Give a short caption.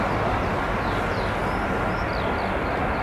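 Steady distant rumble of airport and road traffic, with jet engines running somewhere across the airfield.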